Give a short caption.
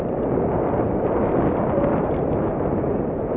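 Steady rush of wind on the microphone mixed with the rumble of a full-suspension mountain bike's tyres rolling fast over dirt and rock. Scattered sharp clicks and clatters come from the bike and stones as it rides over the rocky ground.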